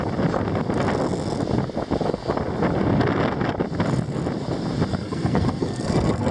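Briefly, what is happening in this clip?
Wind buffeting the microphone over the rushing of water along the hull of a Pacific proa sailing at about 10 knots in a force 5 wind, with a few brief hissing bursts of spray as the bow hits the waves.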